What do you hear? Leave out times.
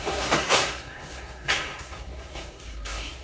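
Irregular bursts of rustling and handling noise.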